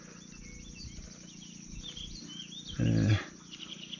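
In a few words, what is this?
human voice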